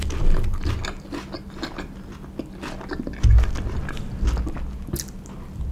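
Close-miked chewing and biting on a burger with a crisp-coated plant-based no-chicken patty and shredded lettuce, with small crunches and wet mouth sounds throughout. A low thump comes about three and a half seconds in.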